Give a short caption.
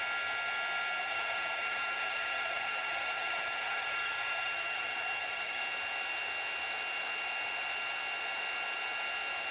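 Heat gun blowing steadily: an even rush of air with a high whine over it, as it heats low-temperature solder to join rhinestone chain to a jump ring.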